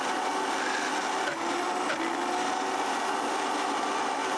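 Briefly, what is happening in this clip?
Countertop blender pureeing cooked beans with added water.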